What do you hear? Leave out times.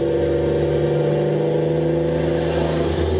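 Armored tornado-intercept vehicle driving at speed: a steady engine drone.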